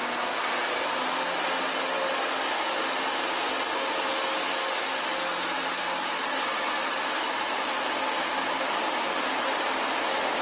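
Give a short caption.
Class 185 diesel multiple unit pulling out under power.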